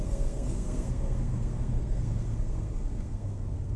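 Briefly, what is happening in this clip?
Car driving, heard from inside the cabin: a steady low engine and road rumble, with the engine note rising and falling several times as the car speeds up and slows on the bends.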